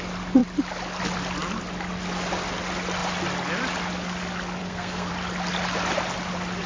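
Gentle water sounds around a stand-up paddleboard as the paddle dips, under a steady low hum. Two short pitched calls come about half a second in.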